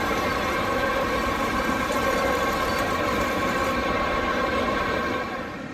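Radio-controlled model hydraulic excavator working, its pump and motors giving a steady whine; the whine stops near the end.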